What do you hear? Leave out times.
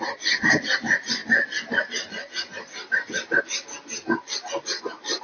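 Japanese saw cutting through a bamboo tube held in a vise, in quick back-and-forth strokes.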